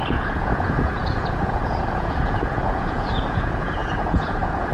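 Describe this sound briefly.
Banded mongooses giving short, high-pitched chirping contact calls in scattered clusters, over a steady background hiss, with a few faint ticks.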